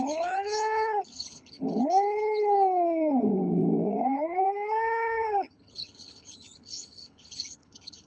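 Cat caterwauling: a yowl that breaks off about a second in, then a long drawn-out yowl from about two seconds to nearly six seconds in, its pitch sagging in the middle and rising again before it stops.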